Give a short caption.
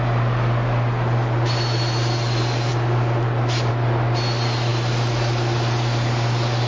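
A motor running steadily: a constant low hum under an even rushing of air.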